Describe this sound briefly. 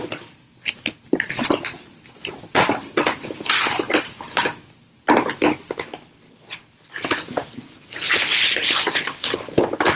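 Paper and fabric handling noise: a printed cross-stitch chart and project pieces rustling and crinkling in irregular bursts, with short pauses between them.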